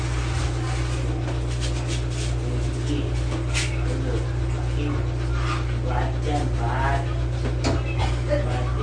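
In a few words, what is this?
voices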